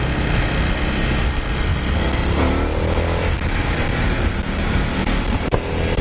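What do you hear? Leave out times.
Indian FTR 1200's V-twin engine running under way, heard from the rider's seat.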